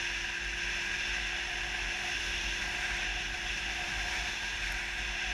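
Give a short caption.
2007 Yamaha Attak snowmobile's four-stroke four-cylinder engine running steady at high speed over a loud rushing hiss.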